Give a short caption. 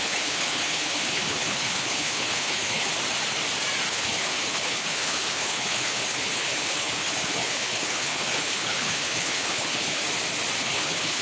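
Heavy rain pouring down in a dense, steady hiss.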